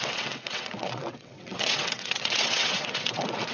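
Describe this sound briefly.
Heavy thunderstorm rain, a steady hiss that swells and eases in waves.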